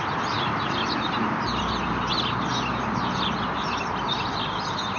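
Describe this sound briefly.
A flock of sparrows chirping busily over steady road noise.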